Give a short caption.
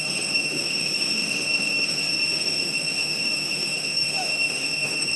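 Outdoor ambience: a steady, high-pitched insect drone that holds one pitch throughout, over low, steady background noise.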